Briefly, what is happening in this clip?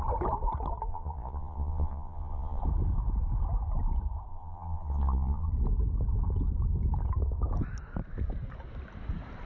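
Surf and wind on the microphone.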